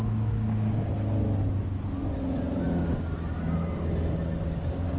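Pickup truck engine running as the truck drives down a steep dirt road, heard from the open cargo bed, with a low drone that rises and falls slightly in pitch over road and wind noise.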